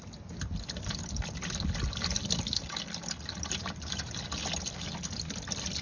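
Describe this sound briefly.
Used engine oil pouring out of a 2019 Chevy Colorado ZR2's oil pan drain hole and splattering into a drain pan. The stream starts right after the drain plug comes out and keeps up as a steady, splashy gush.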